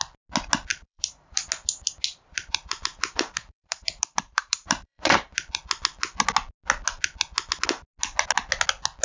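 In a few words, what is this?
LEGO bricks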